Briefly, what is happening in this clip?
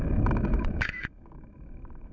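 Noise of a road bike in motion, picked up by a camera mounted on the bike: a steady rush of wind on the microphone and tyre noise on tarmac.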